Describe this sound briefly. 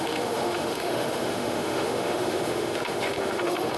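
A few scattered metallic clicks and taps of a 10 mm socket wrench working on the power-window regulator's mounting nuts as they are tightened.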